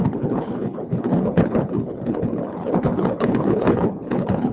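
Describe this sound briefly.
Fireworks going off all over a city at once: a dense, unbroken run of overlapping bangs, booms and crackles.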